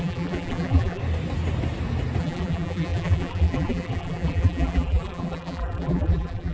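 Diesel train rolling slowly past: a steady low engine drone under wheel and rail noise.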